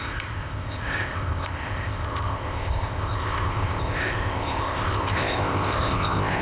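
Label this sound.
motorcycle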